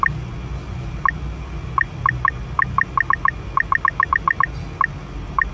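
Touchscreen keypad beeps from a kiosk app: about twenty short two-tone blips, one per key press, as a national ID card number is entered. They come unevenly, mostly in quick runs between about one and a half and four and a half seconds in.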